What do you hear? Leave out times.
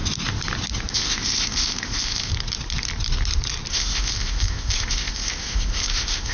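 Aerosol spray-paint can hissing as blue paint is sprayed onto a wall, with a crackly, sputtering edge and a low rumble underneath.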